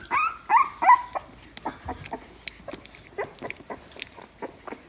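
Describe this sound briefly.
Young Staffordshire Bull Terrier puppies, about two weeks old, squeaking and whimpering.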